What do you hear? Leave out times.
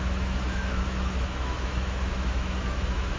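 Steady low hum with a constant hiss underneath, unchanging throughout, with no distinct events.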